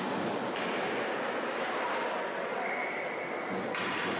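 Steady, loud ice-arena ambience during a hockey game, a dense wash of crowd and rink noise with faint voices; its tone changes abruptly twice, about a second in and near the end.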